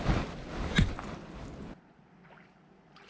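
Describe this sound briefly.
Wind and handling noise on the camera's microphone as the camera is moved and set down on the gravel.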